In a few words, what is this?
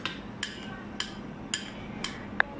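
spoon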